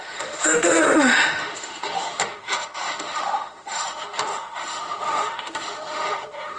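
A steel spoon scraping and rubbing against the bottom and sides of an aluminium pan in a run of uneven strokes, stirring heating milk continuously. About half a second in, a short, loud vocal noise cuts across it.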